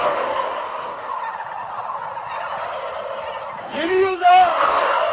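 Turkeys gobbling without a break. One louder gobble about four seconds in opens with a rising note and breaks into a rattling trill.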